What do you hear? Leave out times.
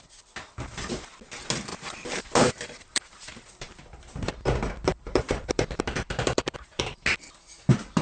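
Irregular light knocks, clicks and scraping of hands working 3D-printed plastic molds and refractory cement castings.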